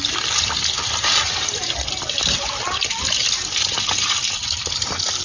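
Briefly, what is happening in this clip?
Water from a garden hose splashing and trickling over a wet dog's head and onto gravel as the dog is rinsed.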